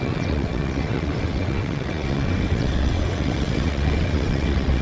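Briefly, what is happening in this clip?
City street ambience.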